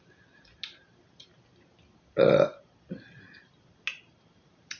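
A single short burp, about two and a half seconds in, with a few light clicks before and after it.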